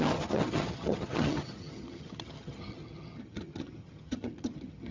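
Handling noises: a plywood cover panel scraping and rubbing as it is shifted against the bandsaw's cast-iron frame, then a few light clicks and taps.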